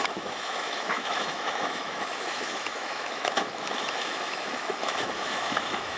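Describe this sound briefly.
Water sloshing and splashing steadily around several horses' legs as they wade through a river, with occasional sharper splashes.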